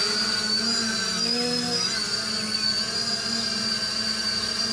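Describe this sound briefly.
Six Avroto 770kv brushless motors spinning Graupner 11x5 propellers on a 900 mm VulcanUAV hexacopter in flight: a steady buzzing drone with a high whine, its pitch wavering up and down as the craft is steered.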